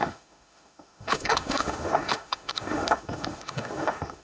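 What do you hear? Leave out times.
Kayak being paddled.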